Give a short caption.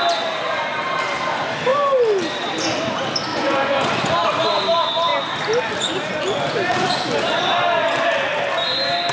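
Echoing din of a large hall during indoor volleyball: many voices calling and shouting, mixed with sharp slaps of volleyballs being hit and bouncing.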